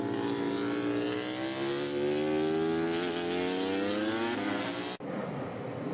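MotoGP racing motorcycle engine accelerating, its pitch climbing steadily for about five and a half seconds. It then cuts off abruptly to a rougher, noisier engine sound.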